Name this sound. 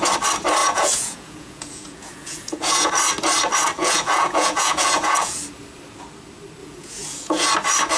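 scratch-off ticket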